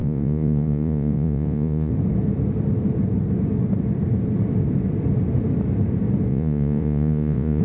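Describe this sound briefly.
Cabin noise inside a Boeing 787-9 in flight: a steady, loud drone of engines and airflow, with a low hum held underneath.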